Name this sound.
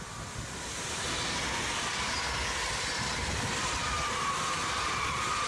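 passenger train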